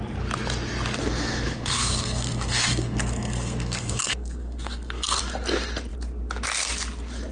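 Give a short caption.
Close-up biting, crunching and chewing of a string of foods such as sugar cubes, pretzels, veggie straws and wafer.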